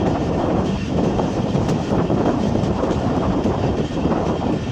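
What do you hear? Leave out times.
Pakistan Railways passenger coach running at speed, a steady rumble of wheels on the rails, heard from an open window of the moving train.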